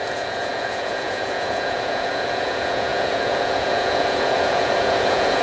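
1989 Pelonis disc furnace, a fan-forced ceramic disc space heater, running on its lowest heat setting: a steady fan whir and airy hiss with a hum under it, slowly growing louder.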